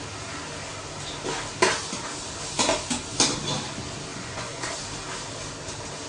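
A handful of sharp clinks of a metal utensil against a cooking pot as onions and garlic are stirred, the clearest about one and a half, two and a half and three seconds in.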